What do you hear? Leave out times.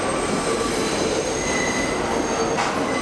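NYC Subway 6 train rolling through the station without stopping: a steady loud rumble of wheels on rail, with wheel squeal in several high pitches that come and go.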